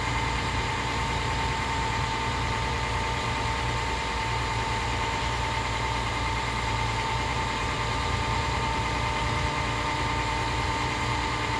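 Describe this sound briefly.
Diesel engine of a truck-mounted concrete pump running steadily while it powers the hydraulics that move the boom, with a constant high whine over the engine's rumble.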